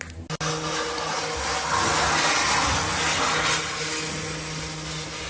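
Gondola cabin moving through a lift station with its door open: a steady mechanical rush and rumble from the station machinery, starting about half a second in after a couple of sharp clicks and loudest around the middle.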